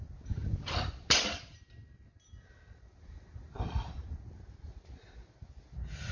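A weightlifter's loaded barbell with bumper plates comes down onto the concrete floor, with a loud hit about a second in after a first one just before it. Hard, sharp breaths from the lifter come between lifts, with a long breath near the end as he bends to the bar again.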